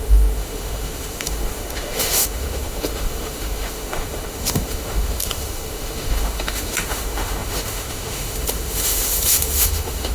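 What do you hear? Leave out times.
Chewing and wet mouth sounds of someone eating okra stew with meat and rice, with irregular smacks and clicks.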